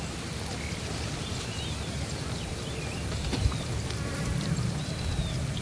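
Wind rumbling low on the microphone across an open paddy field, with a thump a little past halfway. Faint short bird chirps come and go throughout, and a quick rattling call sounds about four and a half seconds in.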